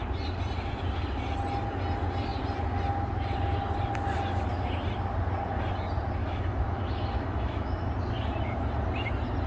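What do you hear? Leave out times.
Birds chirping and calling in short scattered notes over a steady low rumble.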